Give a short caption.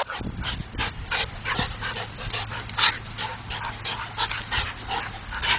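Large dogs wrestling in play up close.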